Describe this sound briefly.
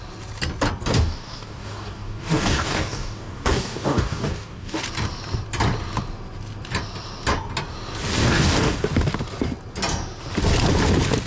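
Rummaging through a dumpster: plastic trash bags crinkling, cardboard boxes being shifted and a white metal wire shelf rattling as it is pulled free.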